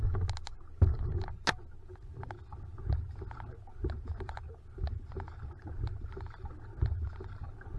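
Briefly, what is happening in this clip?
Outrigger canoe being paddled at a steady stroke: the paddle catching and pulling through the water with splashes.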